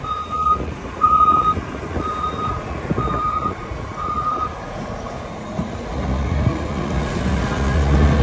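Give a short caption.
Caterpillar 980K wheel loader running as it pushes its bucket into a pile of corn.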